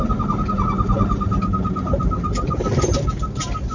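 A rhythmic chirping squeak from the drivetrain of a Mk3 Ford Cortina on the move, over low road and engine noise, slowing from about eight to about five chirps a second as the car slows. The owner takes the noise for the mount of the U-joint on the prop shaft.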